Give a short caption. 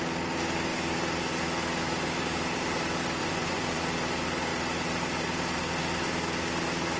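Home-movie film projector running: a steady mechanical whirr with an even hum that does not change.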